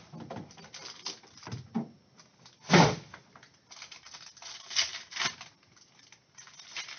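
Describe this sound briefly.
Handling sounds at a table: several sharp knocks.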